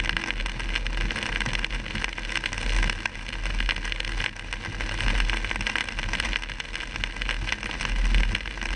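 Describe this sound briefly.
Heavy rain on a car's windshield and roof with steady tyre and road noise and a low rumble, heard from inside the cabin of a car driving on flooded wet roads.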